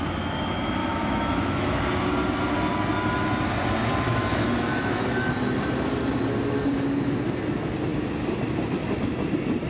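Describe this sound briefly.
A diesel locomotive hauling a freight train of flat wagons passes at speed.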